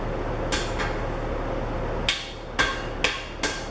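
Rubber mallet tapping a foot cap onto the end of a steel shelving post: one tap, then four more in a row about half a second apart in the second half.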